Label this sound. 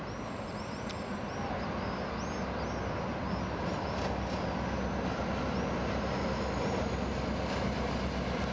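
diesel locomotive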